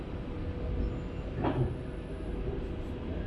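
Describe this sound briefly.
Shanghai Metro train running, heard from inside the car: a steady low rumble of wheels and running gear on the track with a faint constant hum.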